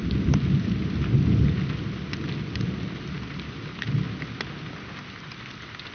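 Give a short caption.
Steady rain with thunder rumbling.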